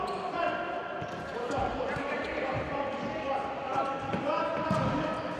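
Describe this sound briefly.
Futsal ball being kicked and bouncing on the hard indoor court, sharp thuds that echo around the hall, with players shouting to each other throughout.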